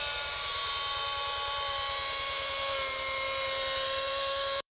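A motor-driven power tool running steadily with a whine, its pitch shifting slightly about three seconds in; it cuts off abruptly near the end.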